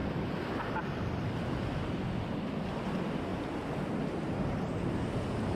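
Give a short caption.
Whitewater river rushing over rapids: a loud, steady roar of water close to the microphone.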